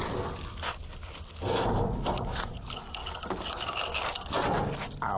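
Wet magnet-fishing rope being hauled in hand over hand across a wooden bridge, with water dripping and rope scraping. There is a louder scraping burst about one and a half seconds in and another near the end.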